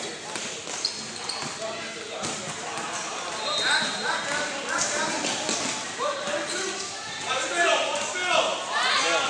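Basketball game sounds in a large gym: a ball bouncing on the court amid players' and spectators' indistinct voices and shouts, echoing in the hall.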